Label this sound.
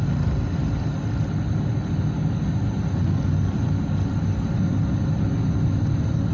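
vehicle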